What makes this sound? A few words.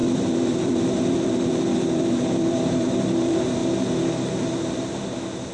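drone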